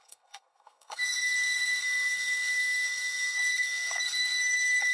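Electric random orbital sander with a dust-extraction hose switching on about a second in, spinning up and then running with a steady high whine, used for a finish sanding with 180-grit paper; a few light knocks over it.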